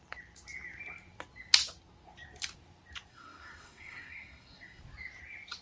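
Outdoor birds chirping with short repeated calls, punctuated by a scattering of sharp clicks and knocks; the loudest is a sharp crack a little over a second in.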